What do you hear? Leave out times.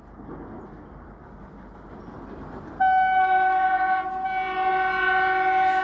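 Twin WDM-3A ALCO diesel locomotives accelerating a passenger train, their engine rumble growing louder.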